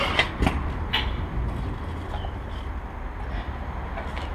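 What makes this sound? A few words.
stunt scooter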